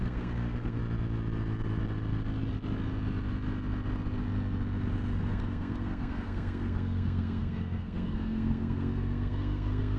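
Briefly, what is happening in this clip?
Ducati Panigale V4S superbike's V4 engine under way.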